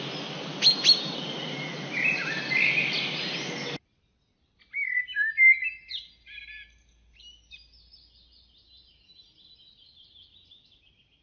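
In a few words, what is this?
bird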